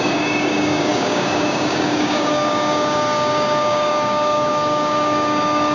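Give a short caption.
Techno Isel LC 4896 CNC router running: a loud, steady rushing machine noise.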